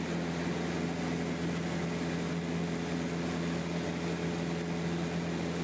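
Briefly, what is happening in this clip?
American Champion 8KCAB Super Decathlon's four-cylinder Lycoming engine and propeller droning steadily in flight, heard from inside the cockpit.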